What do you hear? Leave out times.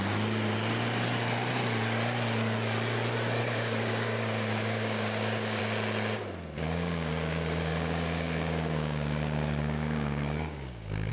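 Toyota Land Cruiser 70-series 4x4 engine revving under load as it crawls through deep ruts on a dirt trail.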